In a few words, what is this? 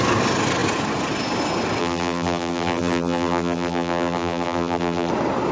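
train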